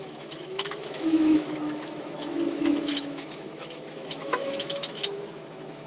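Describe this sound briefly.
Hand work on a van's front end: scattered sharp clicks and knocks of plastic and metal parts and tools being handled and fitted, with several short, low warbling sounds mixed in.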